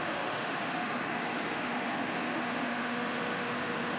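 Truck-mounted diesel generator set running steadily, a loud, even engine drone with a steady hum and no change in speed.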